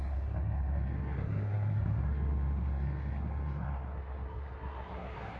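A motor vehicle's engine rumbling past, a low steady drone that swells about two seconds in and then fades.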